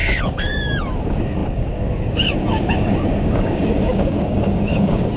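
Mine train roller coaster running along its track, a steady low rumble mixed with wind buffeting the microphone. Riders give a few brief high-pitched shouts, near the start and again about halfway through.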